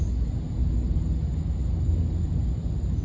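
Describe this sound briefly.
Steady, high-pitched insect chorus over a low, steady rumble.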